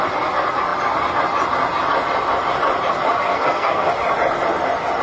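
Tinplate toy steam locomotive pulling a string of hopper cars along the track, its wheels and motor making a steady, even running noise as it passes close by.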